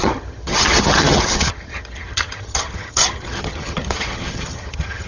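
Cardboard and plastic packaging rustling for about a second and a half as a folding light-stand frame is unpacked. Then come scattered faint clicks and knocks as the frame is handled and unfolded, one of them sharper a little after three seconds.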